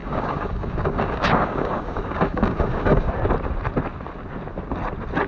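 Mountain bike riding down a muddy, rocky forest trail: tyres rolling over dirt and stones, with frequent knocks and rattles from the bike and wind rushing over the camera's microphone.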